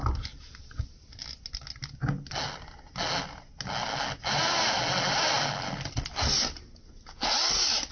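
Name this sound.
drill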